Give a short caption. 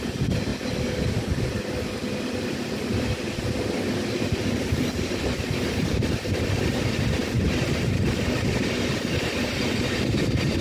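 Deutsche Bahn ICE 1 train approaching and entering a level crossing.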